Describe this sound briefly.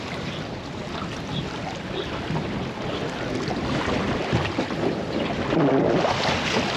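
Wind buffeting the microphone over water lapping at the hull of a small boat on a choppy sea.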